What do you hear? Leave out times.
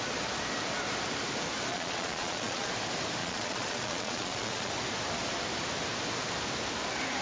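Steady rushing hiss of water spraying and splashing from the fountains and sprays of an indoor water park's wading pool.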